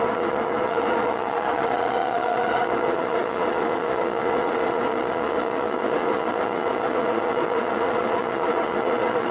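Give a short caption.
IZh 1I611P metal lathe running under power, its spindle turning an old reamer in a newly fitted chuck for a trial cut: a steady machine whine over a constant mechanical hum.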